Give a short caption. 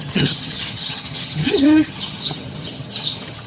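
Racing pigeon flapping its wings inside a plastic carrier box as it is caught by hand.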